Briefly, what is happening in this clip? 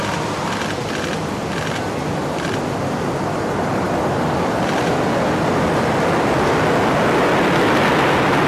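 Jet engines of the Red Arrows' BAE Hawk trainers as the formation flies past.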